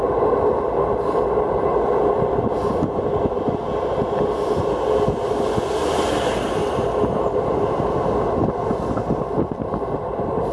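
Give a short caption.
Steady rush of wind on the microphone and tyre noise from a road bicycle descending at speed.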